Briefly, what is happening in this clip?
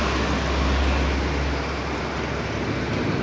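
Street traffic noise.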